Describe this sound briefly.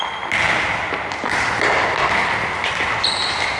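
Soccer balls being kicked and bouncing: a few sharp, echoing thuds.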